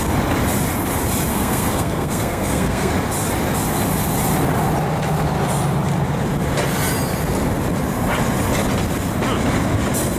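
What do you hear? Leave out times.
Double-stack intermodal container train rolling past at close range: a steady rumble and rattle of steel wheels on rail and well cars.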